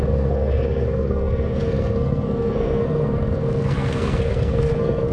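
Honda Rubicon ATV engine running steadily at low speed while the quad wades through deep water, its air intake raised on a snorkel. Water sloshes and splashes around the machine, most strongly about three and a half seconds in.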